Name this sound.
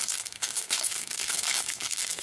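plastic wrapper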